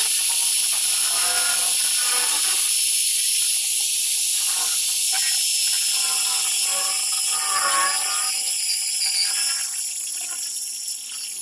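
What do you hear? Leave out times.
Small metal lathe running.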